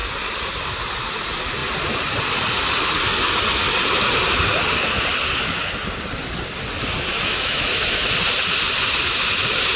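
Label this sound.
sea waves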